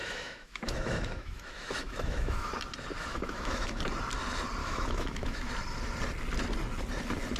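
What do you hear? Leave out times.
Mondraker Foxy RR enduro mountain bike riding down a dirt singletrack: tyres rolling on dirt with many rapid clicks and rattles from the bike, over a rumble of wind on the microphone.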